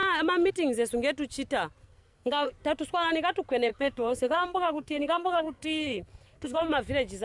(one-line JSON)
{"title": "Chinonge, Binga, Zimbabwe - Chinonge Women's Forum presents...", "date": "2016-06-16 11:55:00", "description": "...this is how it sounds when the women of Zubo's Chinonge Women’s Forum meet, present their project work to each other and discuss their activities in the community…\nZubo Trust is a women’s organization bringing women together for self-empowerment.", "latitude": "-18.00", "longitude": "27.46", "altitude": "846", "timezone": "GMT+1"}